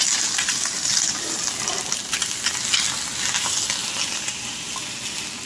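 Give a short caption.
An egg frying in oil in a Jetboil Summit nonstick pan, a steady sizzle with crackling pops.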